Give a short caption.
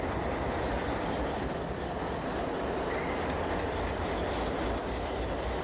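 Diesel freight locomotives, Alco road switchers, moving slowly past at close range: steady engine running and wheel-on-rail noise.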